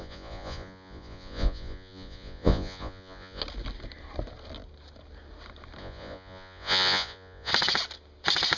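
M4-style airsoft rifle firing three short full-auto bursts in quick succession, each about half a second of rapid clatter. Two sharp knocks come earlier, about one and a half and two and a half seconds in.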